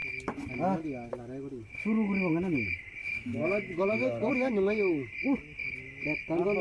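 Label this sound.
cricket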